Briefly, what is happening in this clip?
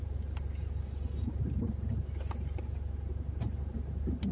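Low steady hum of a car idling, heard from inside the cabin, broken by a few knocks and bumps as a wild Asian elephant's trunk pulls at plastic storage boxes in the back of the car.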